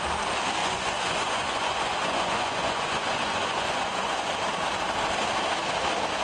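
Lionel model trains running on three-rail track: a steady, loud rolling rumble of wheels and motors.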